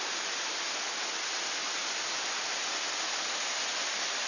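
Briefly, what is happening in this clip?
Rushing water of a mountain stream and waterfall.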